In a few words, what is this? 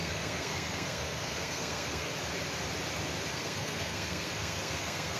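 rain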